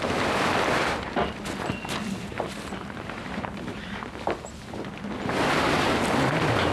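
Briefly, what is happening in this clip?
Heavy canvas garage cover rustling and swishing in a series of separate bursts as it is pulled and handled over the steel frame, the first the loudest, with footsteps in snow.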